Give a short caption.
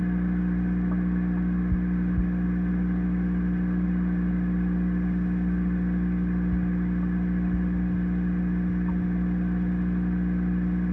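Steady electric motor hum of aquarium equipment such as the tank's filter pump, an even drone with a few faint clicks and crackles.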